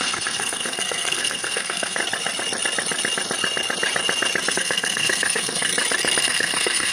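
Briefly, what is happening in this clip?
Homemade flame licker (vacuum) engine running, its mechanism clicking in a rapid, even rhythm.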